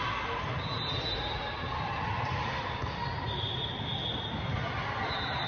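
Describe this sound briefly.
Gymnasium crowd hubbub with echo, with a few sharp knocks of a volleyball bouncing and being struck on the hardwood court.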